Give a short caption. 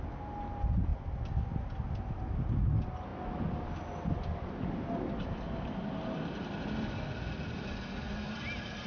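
Outdoor street ambience.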